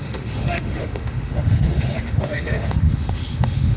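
Unclear voices of people talking at a distance, over a steady low rumble, with a few sharp clicks.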